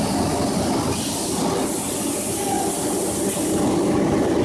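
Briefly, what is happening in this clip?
Circle grinding and washing machine running on metal discs: a loud, steady mechanical din with a high hiss that comes and goes.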